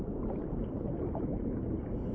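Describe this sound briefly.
Underwater ambience: a steady, muffled low rumble with faint scattered clicks and crackles.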